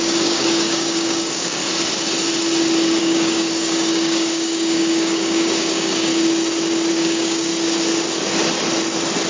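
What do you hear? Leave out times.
Steady jet aircraft engine noise: an even whine with a constant humming tone running through it, holding level without building up or fading.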